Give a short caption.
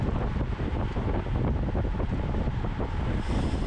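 Steady wind noise buffeting the microphone of a bicycle-mounted onboard camera while riding.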